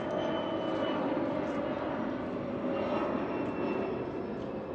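Aircraft engine droning overhead, its pitch slowly falling as it passes.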